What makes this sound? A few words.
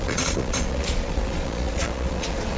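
room tone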